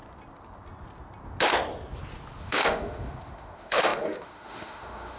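Four shotgun shots, roughly a second apart, each a sharp crack followed by a short fading echo.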